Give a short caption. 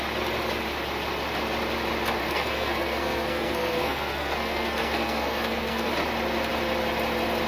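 Tow truck engine running steadily while it drives a winch pulling a stuck box truck out of a ditch, a constant mechanical drone with a held tone.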